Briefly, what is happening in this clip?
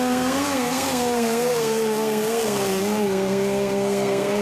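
A pulling vehicle's engine running hard at full power.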